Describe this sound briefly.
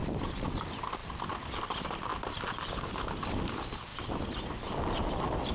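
Hoofbeats of two loose horses trotting on a dirt arena: a quick, irregular stream of sharp thuds.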